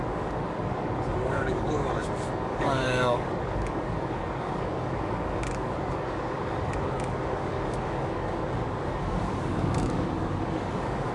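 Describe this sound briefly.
Steady road and engine noise heard inside a car cabin while driving at highway speed.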